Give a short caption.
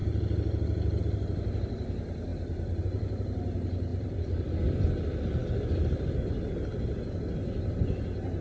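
Honda NC750X DCT motorcycle's parallel-twin engine running at low road speed, a steady low rumble with road noise.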